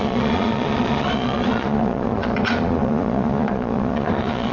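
Cordless drill/driver running steadily at low speed, backing a long screw out of a threaded insert in the bike's frame tube, with a few sharp clicks and a brief rising whine about a second in.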